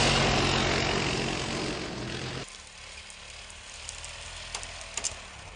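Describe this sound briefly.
Vehicle engine running with a steady low hum.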